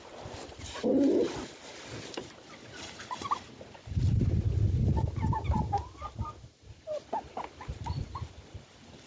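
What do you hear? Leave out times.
Domestic chickens clucking as they feed, a steady scatter of short calls from the flock.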